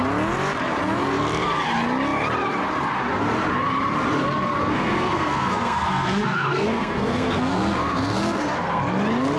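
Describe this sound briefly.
Dodge Charger doing donuts.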